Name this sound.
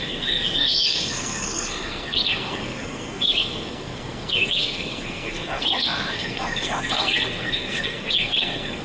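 songbird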